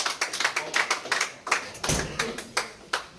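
A small crowd clapping in scattered, uneven claps, with a low thud a little under two seconds in.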